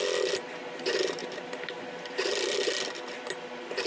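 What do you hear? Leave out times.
Domestic sewing machine stitching a lace patch onto a sleeve in stop-start runs.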